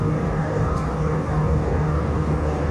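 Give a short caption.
Steady cabin drone of the Airbus A319's IAE V2500 turbofan engines and rushing airflow in flight, heard from inside the cabin, with low steady tones under an even hiss.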